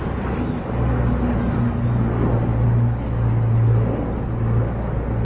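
Low, steady drone of a formation of military aircraft engines passing overhead, growing stronger about half a second in.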